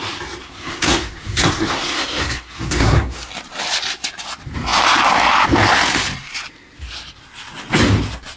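Hands handling the metal parts of a Traxxas X-Maxx center differential on a workbench: paper towel rustling, with scattered clicks and light knocks of metal parts, the longest rustle about halfway through.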